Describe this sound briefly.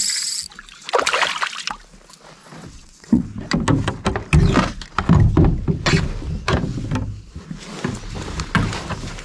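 Irregular knocks, thumps and rattles of a small bass being landed and unhooked in a canoe.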